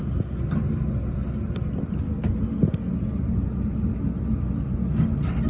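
Elevator car travelling between floors: a steady low hum and rumble, with a few light clicks and a thump near the end.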